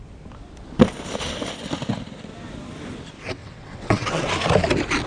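A snowboard landing with one sharp smack about half a second in, followed by the board scraping over hard snow. Near the end, a snowboard sliding and scraping along a wooden log.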